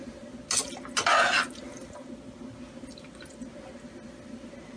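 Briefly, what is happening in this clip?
Hands stuffing a raw whole chicken held in a metal pot: short bursts of scraping, rustling and knocks against the pot come in about six clusters.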